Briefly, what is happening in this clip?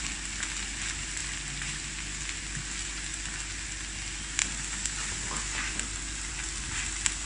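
Takoyaki balls sizzling faintly in the wells of an electric takoyaki pan, with a few sharp clicks as a wooden skewer turns them.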